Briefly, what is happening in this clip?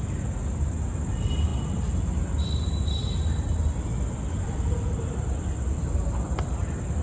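Crickets trilling steadily in a high-pitched band, with short distant shouts from players and a few sharp ball kicks.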